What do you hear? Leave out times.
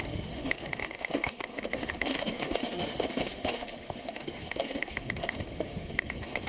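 Mountain bike ridden fast downhill on a rocky dirt trail: tyres crunching over stones and dirt, the bike and handlebar-mounted camera clattering, with wind rushing over the microphone.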